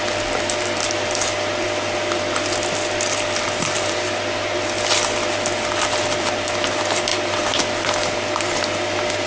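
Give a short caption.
Soft rustles, squishes and small taps of food being handled: shredded red cabbage and chicken laid onto wet rice paper.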